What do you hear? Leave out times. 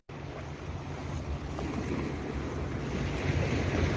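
Small sea waves breaking and washing up over a black sand beach.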